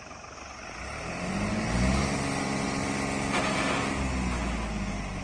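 New Holland 3630 Special Edition tractor's three-cylinder diesel engine rising in revs about half a second in, then running steadily under load while pulling a disc harrow in third gear of the medium range.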